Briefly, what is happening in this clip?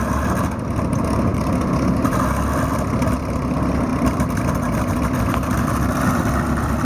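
Engines of two North American P-51 Mustang fighters idling together on the ground, their V-12 engines giving a steady deep rumble that holds even throughout.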